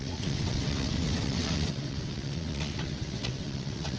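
Auto repair shop background noise: a low rumble, with a hiss over it for the first second and a half or so, then a few light clicks.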